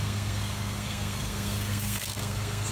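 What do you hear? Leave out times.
A steady low mechanical hum, like a motor running.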